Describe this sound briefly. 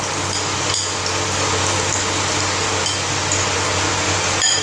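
Metal spoons and forks clinking and scraping against a ceramic bowl of noodle soup, in irregular short strikes, some with a brief ring, and noodles being slurped. A steady low hum runs underneath.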